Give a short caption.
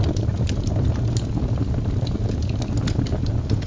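Fire crackling.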